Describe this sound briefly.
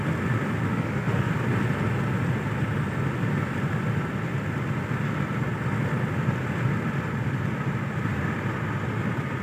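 Steady road and engine noise heard from inside the cabin of a car driving at speed on a highway.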